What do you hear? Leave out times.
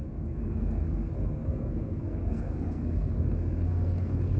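Steady low rumble of a car's engine and tyres heard from inside the cabin while driving along a city street, with a few faint clicks.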